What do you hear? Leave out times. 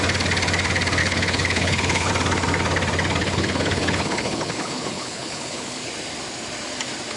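Rakovica 65 tractor's diesel engine running steadily with a low drone after a sub-zero cold start.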